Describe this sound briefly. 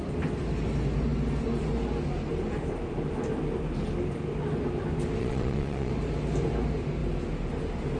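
ADL Enviro 400 double-decker bus's engine and automatic gearbox running as the bus drives, heard inside on the top deck at the rear. It is a deep, steady drone whose note changes a few times as the revs rise and fall through the gears.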